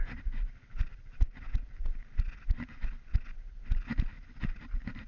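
Footsteps crunching through snow, irregular steps about two or three a second, with knocks and rubbing from the body-worn camera.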